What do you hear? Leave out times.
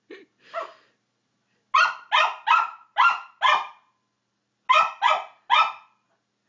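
Small dog barking in quick runs of three to five barks with short pauses between, barking at a new squeaky toy it is trying to make work.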